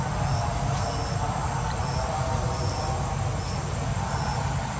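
Forest insects calling: a short high chirp repeating about once or twice a second over a thin, steady high drone, with a low rumble underneath.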